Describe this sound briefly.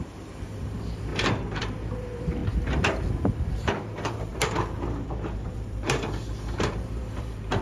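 Kobelco hydraulic excavator's diesel engine running under load while its steel bucket digs into soil and broken concrete, with repeated clanks and scrapes.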